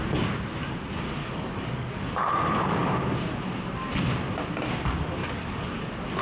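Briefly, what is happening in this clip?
Bowling centre during competition.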